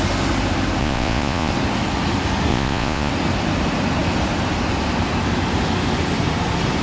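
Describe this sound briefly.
Steady in-cab noise of a truck driving on a rain-soaked motorway.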